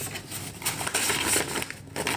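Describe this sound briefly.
Brown paper food wrapper crinkling and rustling as it is pushed into a pot of fried rice, filled and folded.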